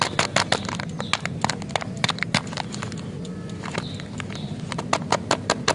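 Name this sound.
candy wrapper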